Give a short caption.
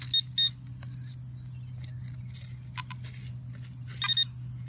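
Handheld metal-detecting pinpointer probe giving short high-pitched beeps as it is worked through loose dug soil, sounding off on a small metal target.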